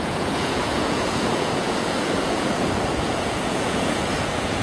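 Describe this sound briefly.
Wind rushing over the microphone, mixed with the steady wash of surf breaking on the beach.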